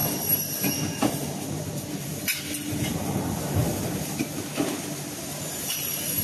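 Automatic aluminium solar-frame production line running: a steady machine hum with scattered clanks and knocks from its pneumatic stations and aluminium profiles. A faint high hiss comes near the start and again near the end.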